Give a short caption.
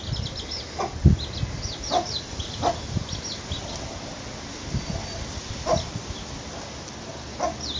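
Baby chicks peeping: quick runs of short, high chirps that come in clusters through the whole stretch, mixed with occasional shorter, lower-pitched calls.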